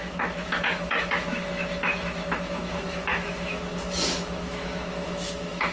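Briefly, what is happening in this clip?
Chalk on a chalkboard while writing: an irregular run of short taps and scratches, with a faint steady hum underneath.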